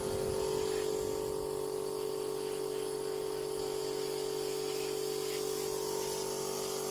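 Compressed air hissing steadily from an air hose as dust is blown out of the gaps between the wooden wall boards, over a constant hum from the running compressor.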